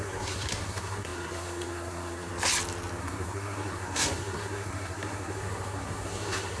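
Fingers mixing rice, fried noodles and crumbled pink crackers by hand on a banana leaf: soft squishing with faint small clicks, and two sharper clicks about two and a half and three and a half seconds in, over a steady low hum.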